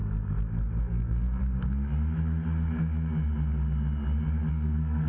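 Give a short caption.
The brushless motors and propellers of a DIY tricopter drone, heard through the camera on board, buzzing loudly in flight.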